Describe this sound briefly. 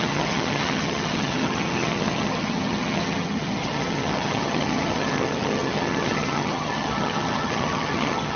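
Water from a large tiered fountain at Place de la Concorde falling and splashing into its basin, a steady rushing hiss, with road traffic running underneath.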